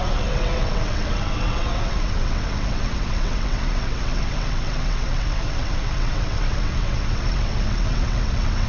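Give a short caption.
Steady electrical hum with hiss from the microphone and sound system, left open between speakers.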